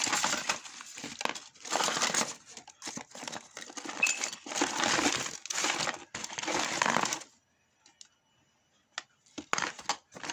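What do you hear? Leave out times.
A hand rummaging through a cardboard box of scrapped mobile phones and phone parts, the pieces clattering and clinking against each other in long runs broken by a few short pauses.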